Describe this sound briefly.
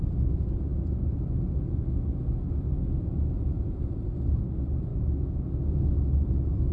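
Car cruising at road speed heard from inside the cabin: a steady low rumble of tyres and engine.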